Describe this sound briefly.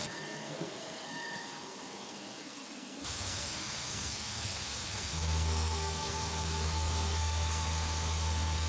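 Three-axis UDM-2216 machining center milling a steel mold component: a loud steady hiss of spray over faint steady tones from the spindle and cutter. The sound changes abruptly a few times between louder and quieter sections, with a low hum in the longest loud stretch.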